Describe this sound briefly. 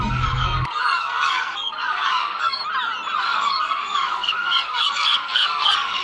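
A ferry's engine drones steadily under a dense, continuous chorus of many short honking calls, like a flock of birds.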